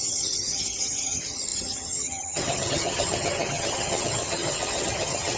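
A motor-driven machine blowing air, running steadily with a loud hiss; about two and a half seconds in its sound grows fuller and rougher.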